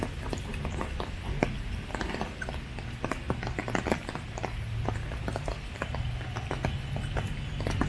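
Footsteps on wet paving mixed with irregular sharp taps of raindrops, over a steady low rumble. A faint steady high tone joins near the end.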